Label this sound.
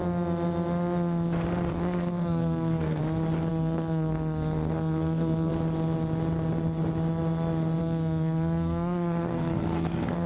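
drone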